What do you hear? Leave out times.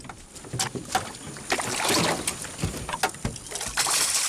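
Blue peacock bass thrashing at the surface beside a boat as it is played in and grabbed, with repeated irregular splashes and water sloshing.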